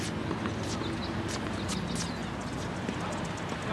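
Tennis balls being struck and bouncing on a hard court: a few short, sharp pops at irregular intervals, with faint voices low in the background.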